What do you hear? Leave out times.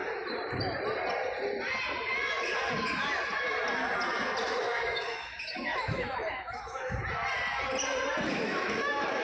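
A basketball bouncing on a hardwood gym floor during play, with indistinct voices of players and spectators echoing around a large gymnasium.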